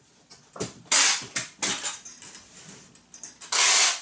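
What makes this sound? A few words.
packing tape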